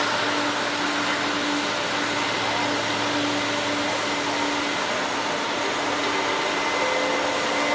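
Boeing 747-400's four turbofan engines running at taxi power, a steady rushing drone with a high thin whine over a lower hum.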